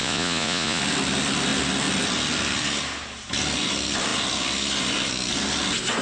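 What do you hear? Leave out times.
Pneumatic needle scaler hammering loose rust off a truck's steel inner wheel-house panel.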